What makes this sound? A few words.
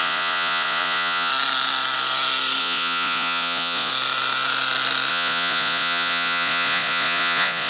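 nitro engine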